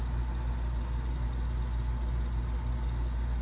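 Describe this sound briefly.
Steady low mechanical hum of a through-the-wall air conditioner running, even and unbroken.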